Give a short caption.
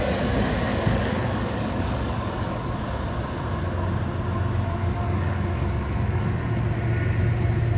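Siemens light rail train running with a steady low rumble.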